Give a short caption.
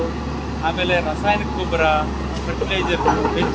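A Tata Hitachi crawler excavator's diesel engine running steadily as a low hum behind a man talking.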